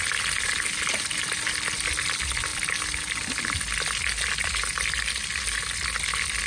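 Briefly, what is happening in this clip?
Food frying in oil in a metal pot over a wood fire, sizzling steadily while a metal ladle stirs and scrapes the pot.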